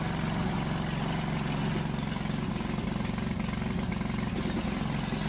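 Gasoline engine of a remote-control crawler mower running steadily at a constant speed, just after being started.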